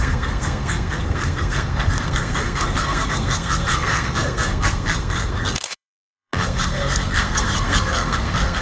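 A flock of Chilean flamingos calling together: a continuous chatter of rapid, overlapping honks from many birds. About five and a half seconds in, the sound cuts out completely for about half a second, then resumes.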